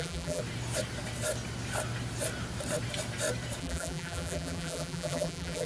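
Small brush scrubbing dust off the Olympia InfoGlobe's rotating LED arm and contacts, in faint, quick strokes about twice a second. The dust is said to make the LEDs fail.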